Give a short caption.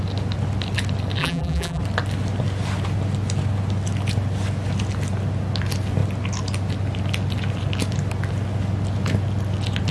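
French bulldog gnawing a hard dental chew, with irregular crunching and clicking bites all the way through. A steady low hum runs underneath.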